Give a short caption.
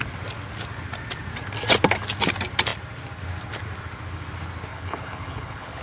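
A hooked fish dangling on the line and flapping against dry leaves and a woven plastic bag: scattered rustling slaps.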